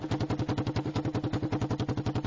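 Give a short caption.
Honda TRX200SX ATV single-cylinder four-stroke engine with a makeshift muffler, running at a steady idle.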